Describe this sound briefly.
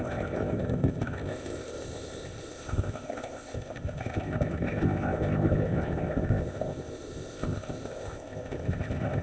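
Scuba diver breathing through a regulator, heard underwater.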